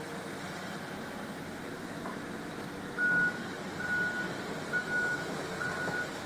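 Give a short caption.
Caterpillar excavator's diesel engine running steadily.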